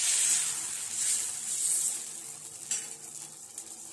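Thin rice batter sizzling on a hot cast-iron dosa tava as it is spread with the back of a spoon: the sizzle rises and falls with the strokes for about two seconds, then settles to a fainter steady sizzle, with one light tap near three seconds in.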